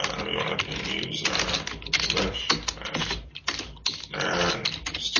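Computer keyboard typing: a fast, irregular run of key clicks with a few short pauses.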